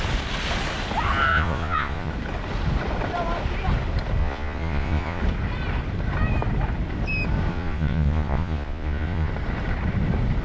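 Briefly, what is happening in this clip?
Wind rushing over the microphone and the steady hiss of skis sliding over snow during a downhill ski run, with faint calls from other skiers now and then.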